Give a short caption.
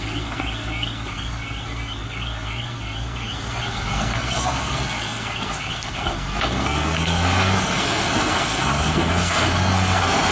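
Heavy diesel earthmoving machine running.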